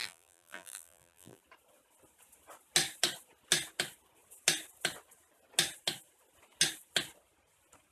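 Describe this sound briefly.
Wrench tightening a car wheel's lug nuts.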